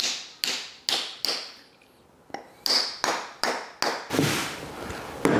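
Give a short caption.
A small brass hammer tapping wooden wedges into the slot at the top of a wooden mallet's handle, to lock the handle in the head.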